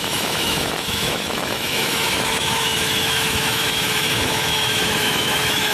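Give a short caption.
Zip line trolley running down the steel cable: the pulleys whine steadily over a constant rush of wind.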